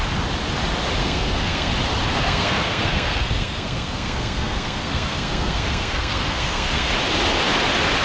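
Sea surf washing onto the beach, with wind rumbling on the microphone.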